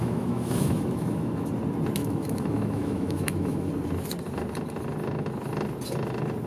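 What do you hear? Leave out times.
Medium-size route bus running, heard from inside the cabin, with light rattles and clicks throughout.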